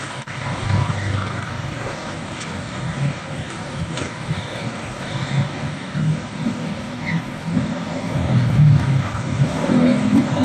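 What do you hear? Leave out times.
Steady road-traffic noise from cars, taxis and a bus crawling past in congested city traffic.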